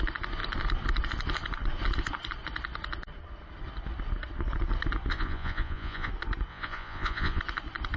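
Kick scooter rolling over rough, cracked street pavement, its deck and wheels rattling in irregular clusters of sharp clicks over a steady low rumble of road and wind on the helmet camera's microphone. The rattling eases off for about a second and a half in the middle.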